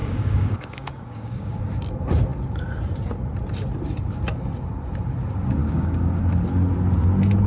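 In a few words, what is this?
coolant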